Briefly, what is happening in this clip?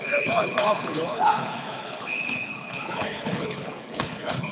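Basketball bouncing on a hardwood court and sneakers squeaking in short high chirps as players run, with indistinct shouts from players and onlookers in a large indoor hall.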